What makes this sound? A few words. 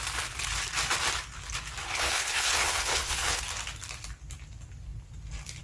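wrapping paper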